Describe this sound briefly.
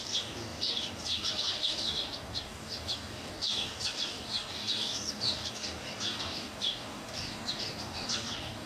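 A flock of small songbirds chirping continuously, many short high chirps overlapping in a steady chatter.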